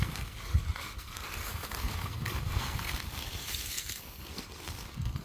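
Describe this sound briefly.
Rustling and crunching of dense leafy weeds and papaya leaves underfoot and against the body while walking through them, with an uneven low rumble on the microphone that swells and dips.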